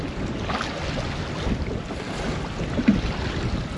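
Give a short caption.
Wind on the microphone over water around a fishing kayak, a steady low rumble with a few light knocks and taps.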